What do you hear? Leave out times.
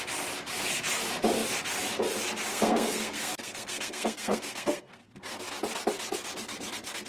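Hand block-sanding of cured body filler on a steel fender patch: sandpaper on a sanding block rasping in rapid back-and-forth strokes.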